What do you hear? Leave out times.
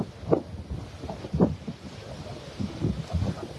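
Wind buffeting the phone's microphone in loud, irregular gusts.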